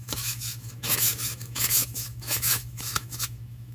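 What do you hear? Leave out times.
1987 Fleer baseball cards sliding and flicking against each other as a stack is thumbed through by hand.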